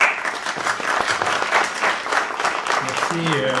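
Audience applauding, starting abruptly just after the start and continuing to the end, with a man's voice beginning over it near the end.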